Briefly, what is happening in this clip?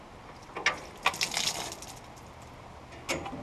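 Knocks and clicks of hands working the valve and hose fitting under a sawmill's blade-lube tank.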